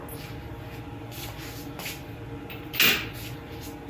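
A single sharp knock about three seconds in, ringing briefly, over a faint steady hum.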